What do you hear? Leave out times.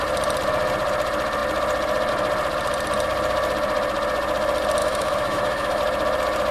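Domestic sewing machine running steadily at speed, needle stitching through the layered quilt during free-motion quilting.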